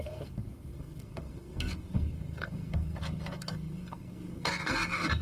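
Pieces of bird meat being put into a wok of spiced marinade water: scattered small clinks, knocks and wet patters against the pan, with a louder clatter about four and a half seconds in.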